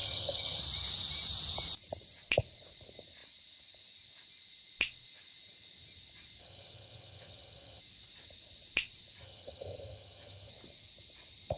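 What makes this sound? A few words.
cicada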